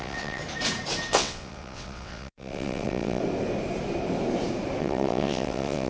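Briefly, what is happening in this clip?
Moscow 2020 metro train: the door-closing warning beeps in a steady pulsing tone.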